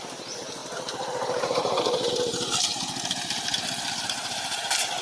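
A motor engine running with a fast, even pulse, swelling about two seconds in and then easing off. A few sharp clicks come near the end.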